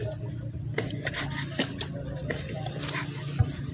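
A knife slicing through soft raw seafood flesh on a wooden board: short taps of the blade striking the board, about two a second and unevenly spaced, over a steady low hum.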